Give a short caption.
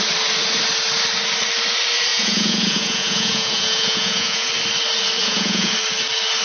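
Corded drill with a paddle mixer running steadily, churning a gritty foundry-sand mould mix in a plastic bucket, with a constant motor whine over a scraping hiss.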